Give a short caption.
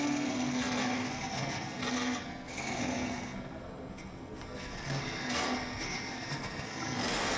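Wood lathe spinning a bird mouth vase blank while a turning tool cuts into it: a steady motor hum with repeated surges of cutting noise as the tool bites and shavings come off.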